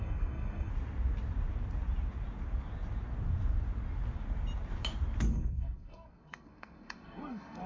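A steady low rumble, then about five seconds in two sharp cracks close together, the louder second one the pop of a pitched baseball into the catcher's mitt; after it the rumble drops away.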